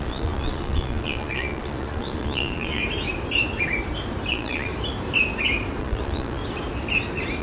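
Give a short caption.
A steady high-pitched insect drone, with birds chirping in quick clusters of short falling notes.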